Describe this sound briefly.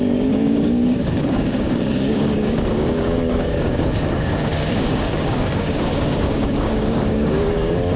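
KTM 250 TPI single-cylinder two-stroke enduro motorcycle engine running under way, its pitch rising and falling repeatedly with the throttle.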